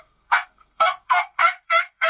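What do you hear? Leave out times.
Turkey yelping.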